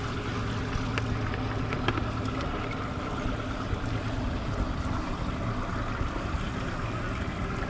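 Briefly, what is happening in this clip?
Bass boat outboard motor running steadily at idle, a constant low hum, over wind and lapping water, with a few light knocks.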